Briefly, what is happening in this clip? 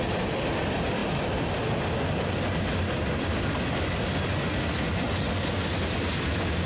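Union Pacific manifest freight train rolling past: covered hoppers, boxcars and tank cars going by, their steel wheels on the rails making a steady rumble and clatter.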